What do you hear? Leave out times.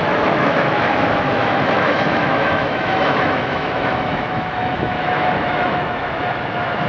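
Boeing 777-200LRF freighter's twin GE90 turbofans at takeoff thrust as the jet climbs out: a loud, steady jet noise with a whine that slowly falls in pitch.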